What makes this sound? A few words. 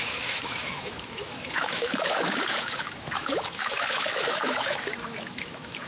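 water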